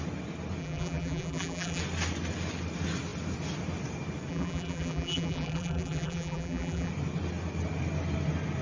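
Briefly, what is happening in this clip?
Hands crushing and crumbling damp sand-and-cement balls: a continuous low, gritty rumble of grinding grit, with a few sharper crunches and crackles from time to time.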